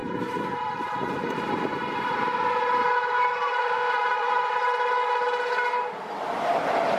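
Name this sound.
passenger train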